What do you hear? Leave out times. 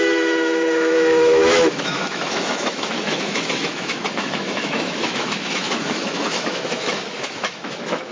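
Steam locomotive's chime whistle blowing a long chord of several notes at once, broken by a few brief gaps, as the train approaches.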